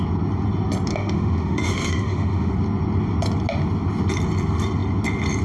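Ice cubes clinking against a glass as they are dropped into a drink: a few scattered sharp clinks, the sharpest a little before three and a half seconds in, over a steady background hum.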